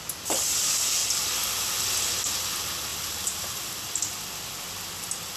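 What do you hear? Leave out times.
Battered, stuffed bajji chillies deep-frying in hot oil in an aluminium kadai, a steady sizzle.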